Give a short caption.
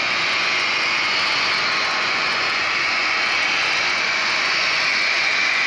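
Steam venting under pressure from an industrial plant: a loud, steady rushing hiss whose pitch wavers slowly.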